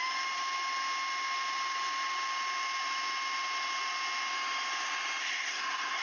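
Makita cordless electric chainsaw running at full speed with no load, chain spinning free: a steady high whine of motor and chain that finishes rising in pitch just after it starts, then holds steady.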